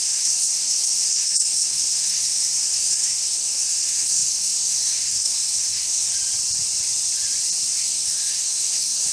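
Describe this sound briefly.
Dense, steady high-pitched chorus of summer cicadas.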